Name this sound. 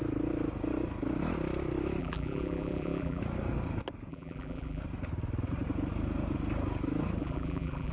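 dirt bike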